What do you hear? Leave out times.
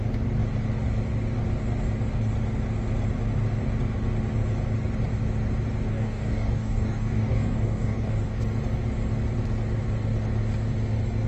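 John Deere 9300 tractor's six-cylinder diesel engine running steadily under load while pulling a mulch ripper through field stubble, heard from inside the cab as a constant low drone.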